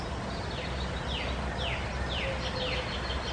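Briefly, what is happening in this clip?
Garden ambience: a steady low rumble with a bird repeating short, falling chirps, a couple of notes at a time, through most of it.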